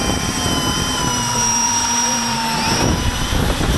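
Electric motors and propellers of an H-frame FPV quadcopter, heard from its onboard camera: a steady multi-tone whine over a low rushing of wind and propeller wash. The pitch shifts briefly about two and a half seconds in as the throttle changes.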